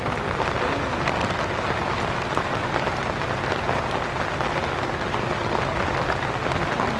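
Steady rain falling, a dense even hiss of drops with many small ticks of individual drops.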